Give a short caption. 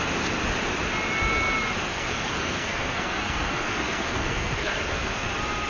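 Steady rushing surf on a beach, with a few faint short high tones now and then.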